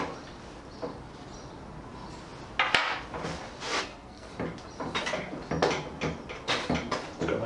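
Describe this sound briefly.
Irregular clinks and knocks of coil-over rear shock absorbers being handled and offered up to the mounts of a bare steel motorcycle frame.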